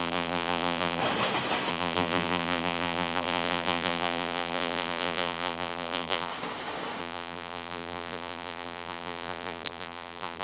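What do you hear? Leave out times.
Electric locomotive-hauled passenger train passing on the line.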